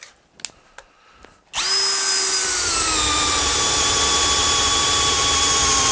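Cordless drill starting about one and a half seconds in and boring a 1½-inch spade-bit hole through a doubled-up 2x4. Its motor whine drops in pitch as the bit bites into the wood, then holds steady under load. Before it come a few faint clicks as the bit is set in place.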